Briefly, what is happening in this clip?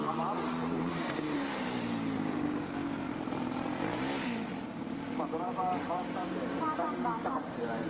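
Student formula race car engine revving, its pitch climbing and dropping again and again.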